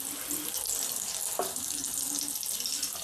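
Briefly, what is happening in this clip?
Lentil-batter bhallay deep-frying in hot oil.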